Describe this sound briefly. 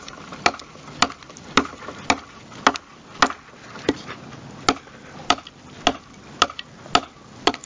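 Schrade SCHF42 fixed-blade knife chopping into a live locust branch.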